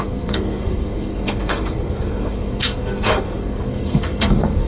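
An X-Acto hobby knife working at a 3D-printed part, making a few irregular light clicks and ticks, the sharpest about three seconds in, over a faint steady hum.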